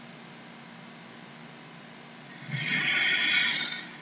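A person taking one long, breathy sniff through the nose, about a second long near the end, smelling a jar of deep conditioner; quiet room tone before it.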